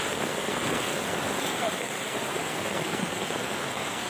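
Heavy tropical rain pouring down onto a flooded street: a steady, even hiss of rain.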